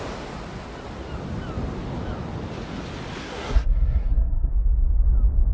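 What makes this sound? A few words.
ocean waves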